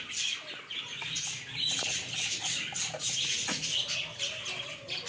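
A flock of caged birds chirping continuously, with three short sharp knocks as a plastic water drinker is handled.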